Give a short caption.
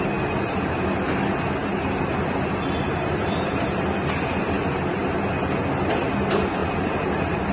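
Large Kirloskar centre lathe running, its motor and headstock gearing giving a steady, unchanging mechanical hum, with a few faint clicks.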